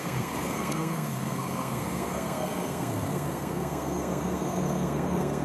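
JR Central 315 series electric train moving past along the station platform: a steady rumble of wheels on rail with low, wavering motor tones.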